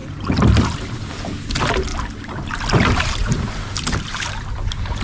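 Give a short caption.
A rowboat being rowed.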